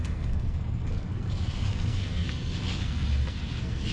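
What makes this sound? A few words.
wind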